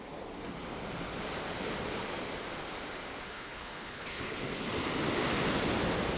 Beibin Park, Hualien City - Sound waves
Sound waves
Please turn up the volume
Binaural recordings, Zoom H4n+ Soundman OKM II + Rode NT4
Hualien County, Taiwan, 24 February 2014